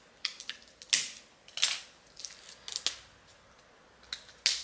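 Clear plastic wrapping on a pack of cards being picked open by hand, crinkling in a run of sharp, irregular crackles, the loudest about a second in, just before two seconds, around three seconds and near the end.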